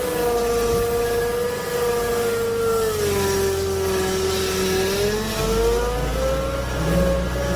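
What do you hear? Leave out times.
John Deere 318 skid steer's diesel engine working under load while pushing through brush, its pitch sagging and recovering as the load changes. A few sharp knocks and cracks come from branches and the bucket.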